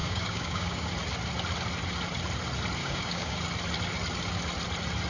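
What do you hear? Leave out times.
Small rock waterfall splashing steadily into a garden pond, a continuous rush of falling water with a low rumble underneath.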